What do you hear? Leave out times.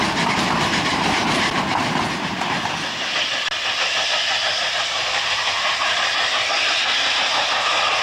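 Narrow-gauge passenger coaches rolling past, wheels clicking over the rail joints.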